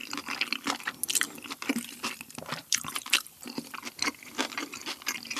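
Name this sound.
eating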